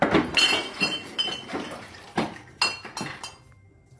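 Light clinking: a string of irregular sharp strikes, each with a short ringing tone, dying away near the end.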